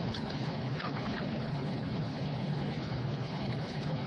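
Steady low background hum, with a few light clicks about half a second and a second in from a DIP chip's pins being handled and pressed onto a circuit board.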